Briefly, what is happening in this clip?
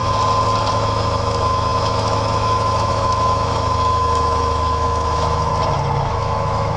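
Tow truck's engine running steadily with a high whine over a low hum.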